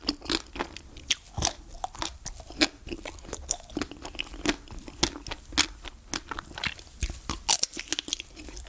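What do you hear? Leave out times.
Magnum Ruby ice cream bar's pink ruby-chocolate shell cracking as it is bitten and chewed.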